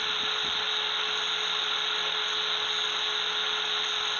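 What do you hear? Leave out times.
Electric angle grinder running steadily as a steel ratchet handle is held against its wheel.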